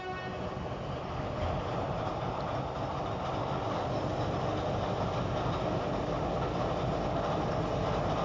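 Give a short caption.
Diesel-hauled freight trains passing, engine running and wagons clattering over the rail joints.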